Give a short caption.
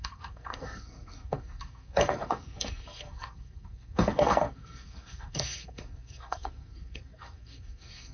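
A terry towel rubbed and dabbed over watercolour paper on a wooden desk: soft, sparse rustling.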